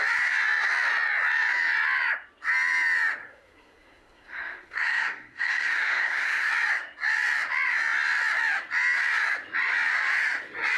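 A group of house crows cawing harshly, the calls running together without a break for about three seconds. After a short quiet spell about three seconds in, the cawing resumes in short bursts with brief pauses.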